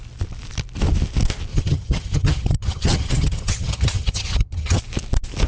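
Bubble wrap being popped and crumpled: a rapid, irregular run of sharp pops and crackles that starts faint and grows loud about half a second in.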